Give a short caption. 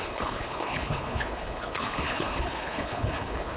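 Badminton rackets striking a shuttlecock in a doubles rally.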